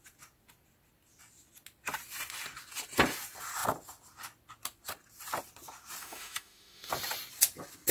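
Sheets of patterned scrapbook paper rustling as they are handled and turned over, in a string of irregular rustles and sharp flicks that start about two seconds in.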